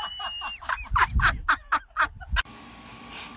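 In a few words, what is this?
human voice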